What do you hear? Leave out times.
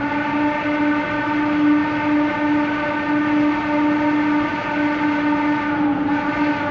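Steam whistle of the Pacific Coast Shay #2, a geared logging steam locomotive, blowing one long blast as it approaches.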